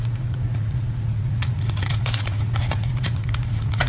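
Crinkling and crackling from baseball cards and their paper being handled, with a run of sharp snaps starting about one and a half seconds in. A steady low hum runs underneath.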